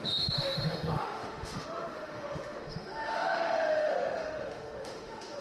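A handball bouncing several times on the hardwood court, just after a short high whistle as play restarts from the centre. Voices in the hall rise and fade a couple of seconds later.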